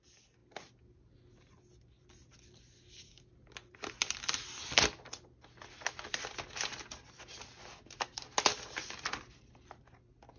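Thin plastic protective wrap crinkling and rustling as it is handled and pulled off a new MacBook Pro, with a few light taps of the laptop against its box. The crinkling starts as scattered clicks and becomes dense from about three and a half seconds in, with its loudest crackles near the middle and again near the end.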